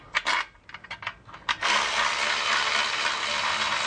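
A few light metallic clicks as a bolt is started by hand. Then, about one and a half seconds in, a cordless electric ratchet runs steadily, spinning in one of the long lower bolts that hold the manual transmission to the engine.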